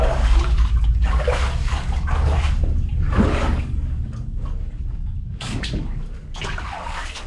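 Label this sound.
footsteps in water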